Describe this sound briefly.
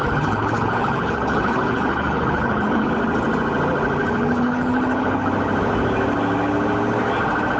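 Police car siren sounding continuously in a fast, rapidly pulsing wail, with engine and road noise beneath.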